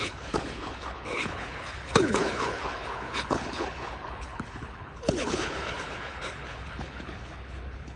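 Tennis rally on an indoor court: sharp racquet-on-ball strikes, the two loudest about two and five seconds in, with fainter clicks from the far end of the court between them, each hit echoing in the hall.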